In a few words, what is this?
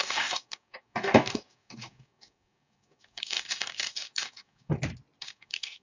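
card pack wrapper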